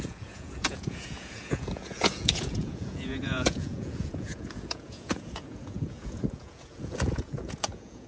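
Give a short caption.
A hammer striking a rounded rock nodule held against shale.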